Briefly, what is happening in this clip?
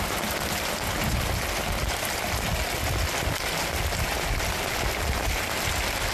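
Steady rain falling on hard surfaces: an even hiss thick with the small ticks of drops.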